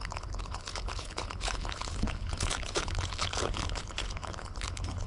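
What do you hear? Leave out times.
Close handling of a live mud crab on gravel and shell grit while its claws are being tied with cord: a dense, irregular run of scratches, crunches and clicks.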